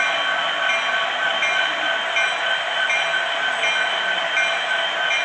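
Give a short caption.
Onboard sound system of an MTH HO-scale Union Pacific EMD SD70ACe model locomotive playing a steady diesel engine sound through its small speaker.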